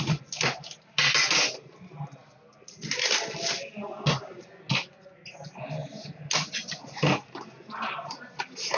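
A trading card pack being cut open and its cards slid out: a string of short rustles, scrapes and crinkles of wrapper and card. The longest and loudest come about one and three seconds in.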